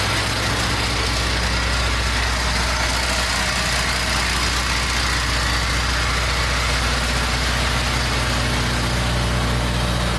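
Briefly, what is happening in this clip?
Semi-truck diesel engine idling, a steady low hum.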